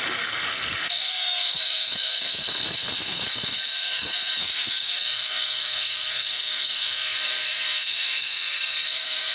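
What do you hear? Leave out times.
Electric angle grinder running continuously with a steady high whine as its disc grinds rust off a steel sheet.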